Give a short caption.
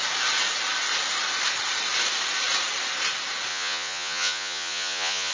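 Bagged banana bunches being hauled along an overhead plantation cableway: a steady hissing rustle with a few faint clicks, slowly fading as the line moves away.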